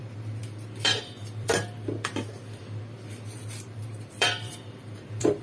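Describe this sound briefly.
Scattered knocks and clinks of kitchenware at a stainless-steel sink as tomatoes are handled from a metal colander into a pot: about half a dozen sharp knocks.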